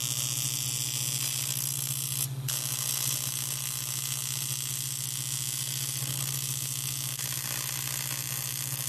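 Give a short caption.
TIG welding arc hissing and buzzing steadily over a constant low hum.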